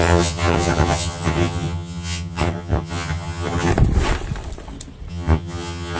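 Roasted peanuts rubbed between the palms and dropped back onto a metal tray, an irregular rattling and clicking of nuts as their skins come off. A dull low rumble swells a little past halfway.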